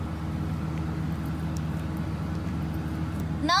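A steady low hum, with a woman's voice starting near the end.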